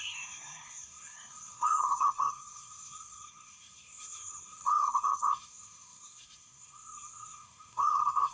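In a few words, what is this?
zebra dove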